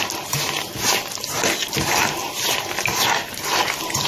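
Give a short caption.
A bare hand squeezing and mixing raw eggs, sugar and softened butter in an enamel bowl.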